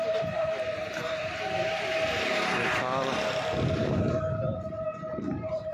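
A long, steady horn blast holding one pitch the whole time. Under it, the noise of a vehicle passing close on the bridge roadway swells, peaks about two and a half seconds in and fades away.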